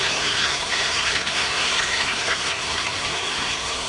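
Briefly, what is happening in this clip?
Sliced cabbage and onions sizzling steadily in butter in a frying pan on medium-high heat.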